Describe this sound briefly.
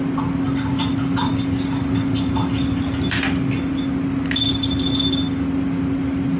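Near quiet: a steady low hum under scattered faint ticks and taps as a stylus is worked through paint floating in a plastic marbling tray.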